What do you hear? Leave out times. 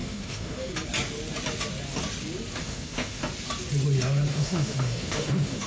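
Kobe wagyu steak sizzling on a hot teppanyaki griddle as it is cut into cubes.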